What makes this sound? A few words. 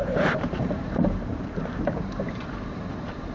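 rowing boat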